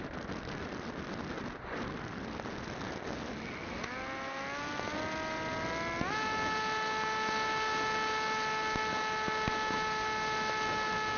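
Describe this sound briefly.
Airflow rushing over the onboard camera microphone of an RC flying wing in flight.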